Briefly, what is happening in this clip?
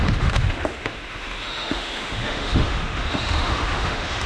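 Mountain bike descending a forest singletrack, heard from a helmet-mounted camera: wind buffeting the microphone in uneven gusts over the rolling of tyres on gravel and dirt, with frequent sharp knocks and rattles from the bike over bumps.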